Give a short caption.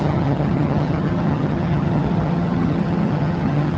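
Inside a Metro-Cammell M-Train electric multiple unit car on the move: steady running noise from wheels, bogies and traction equipment, with a constant low hum over it.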